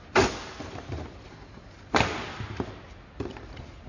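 Heavy knocks during the work: two loud blows about two seconds apart, each ringing out briefly, followed by a couple of lighter knocks.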